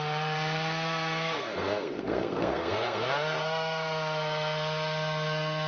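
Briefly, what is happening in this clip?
A vintage Husqvarna two-stroke chainsaw runs at full revs while cutting through a large log. Its engine note drops sharply and picks back up several times.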